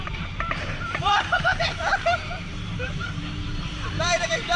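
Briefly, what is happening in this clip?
Riders on a swinging-boat fairground ride yelling and laughing, several voices at once.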